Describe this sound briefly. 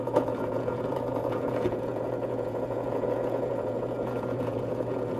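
Clarke benchtop drill press running steadily while drilling out a stainless steel pivot bushing set in a G10 handle scale, with a few light clicks from the bit.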